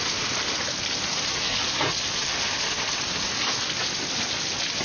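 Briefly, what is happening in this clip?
Hail and heavy rain pelting down in a dense, steady hiss, with scattered sharp ticks of hailstones striking.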